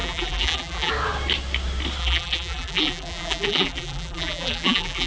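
Irregular light clicks from a multi-angle screwdriver being handled and adjusted, its click mechanism being worked into position. About a dozen clicks, two of them sharper than the rest.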